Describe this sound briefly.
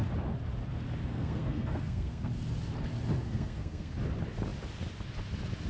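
Wind buffeting the microphone and water rushing and slapping against the hull of a small motorboat running at speed over choppy water.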